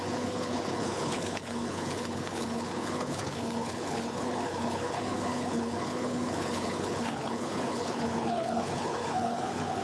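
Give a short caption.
Twin-shaft stump shredder running as its toothed rotors chew through tree stumps and roots: a steady mechanical drone with a constant low hum, whose higher tones waver in pitch now and then.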